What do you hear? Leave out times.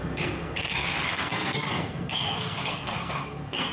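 Joko Energy H-303 oxy-hydrogen generator running just after being switched on: a low steady hum.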